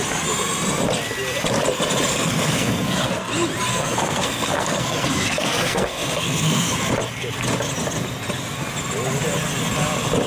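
Two R/C monster trucks racing flat out across a dirt track: their electric drivetrains whine and their big tyres scrabble and churn through loose dirt.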